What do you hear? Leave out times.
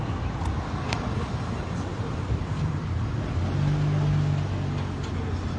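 Street traffic noise.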